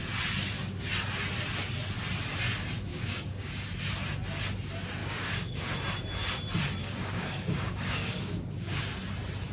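Chalk being wiped off a blackboard with a cloth duster: faint, uneven back-and-forth rubbing strokes.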